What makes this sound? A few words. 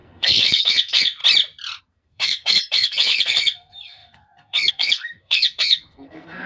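parakeet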